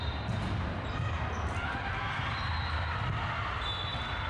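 Basketball being dribbled on a gym court during a game: repeated dull bounces over the echoing background noise of a large gym, with a few short high squeaks.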